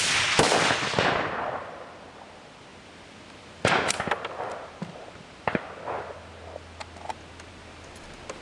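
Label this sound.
rifle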